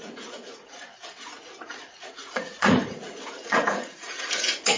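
Handling a small twin-bell alarm clock: fairly quiet at first, then a few sharp knocks and clicks in the second half as the clock is worked and set down.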